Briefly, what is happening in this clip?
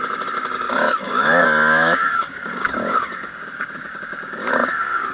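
Two-stroke motocross bike engine idling with an even, rapid beat.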